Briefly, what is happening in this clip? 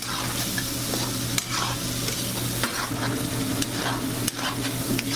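Chicken pieces in oil and sauce sizzling in a steel wok while a long metal ladle stirs them, scraping and clinking against the pan many times. A steady low hum runs underneath.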